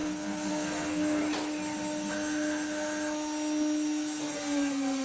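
Several spindles of a multi-head 3-axis CNC wood router running and carving wood: a steady high-pitched motor whine over the noise of the cutters in the wood. Near the end the whine starts to fall in pitch.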